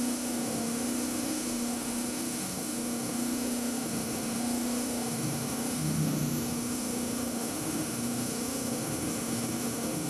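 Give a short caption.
Lortone TS-10 10-inch lapidary trim saw running steadily, its blade grinding through a large block of soft Brazilian serpentine, with a constant motor hum under the cutting noise.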